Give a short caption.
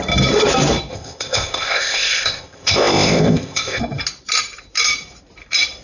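Metal parts of a chainsaw mill kit being handled on a wooden workbench: steel bolts, nuts and washers clinking, and metal rails and brackets knocking on the bench top, in irregular bursts.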